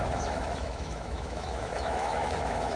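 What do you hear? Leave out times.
Electric motor and geared drivetrain of a scale RC crawler truck whining, rising and falling with the throttle as it pulls a loaded trailer.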